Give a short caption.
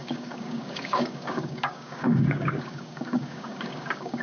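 A paddle dipping and pulling through sea water, with small splashes and drips coming steadily through the strokes.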